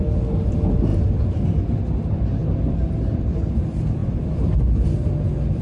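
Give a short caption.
Tokaido Shinkansen bullet train heard from inside the passenger cabin: a steady low rumble of wheels on the rails as it runs into the station.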